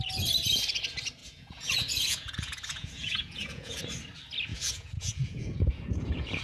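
A flock of budgerigars chirping and chattering in many short, overlapping calls, with a few soft knocks mixed in.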